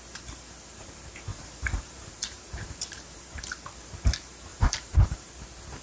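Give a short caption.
Close-miked chewing and biting of grilled skewered street food by several people.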